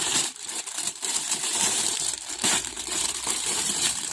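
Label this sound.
plastic bag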